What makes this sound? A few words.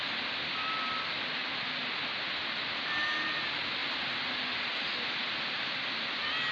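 kitten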